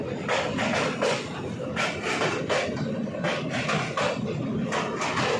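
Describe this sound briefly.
Passenger train heard from on board, running with a continuous, irregular metallic clatter and rattle of wheels and coach, the sound of crossing a river bridge.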